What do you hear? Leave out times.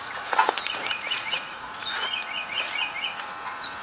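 Small birds chirping in quick twittering runs of short notes.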